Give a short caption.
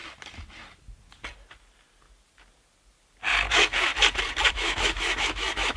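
Hand bow saw cutting through a dead fallen log in rapid, steady back-and-forth strokes.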